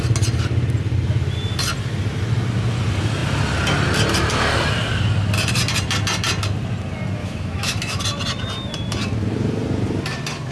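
Metal spatula clicking and scraping against a multi-cup pancake pan in short clusters as pancakes are lifted out, over a steady low hum, with a swell of noise about three and a half to four and a half seconds in.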